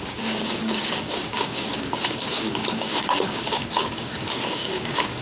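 Homemade glue-and-borax slime being stirred and worked, giving irregular wet, sticky clicks and squelches.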